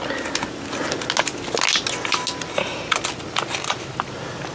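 Foil MRE entrée pouch crinkling and crackling as it is handled open over a bowl. A quick run of sharp crackles starts about a second in and is loudest about two seconds in.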